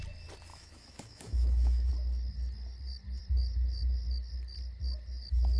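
Crickets chirping in a steady, evenly repeated pattern in night-time ambience, with a deep low rumble that comes in about one and a half seconds in and swells and fades.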